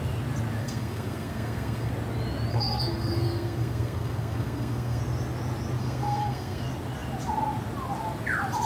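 Birds chirping and calling: scattered short chirps, a quick trill past the middle and a falling call about eight and a half seconds in, over a steady low hum.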